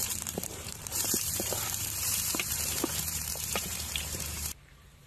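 Animal fat sizzling hot in a pan: a steady hiss with scattered crackles and pops that starts and cuts off abruptly.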